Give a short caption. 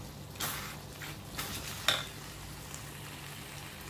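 A cleaver chopping chilies on a wooden cutting board: sharp, irregular knocks over a steady low hum.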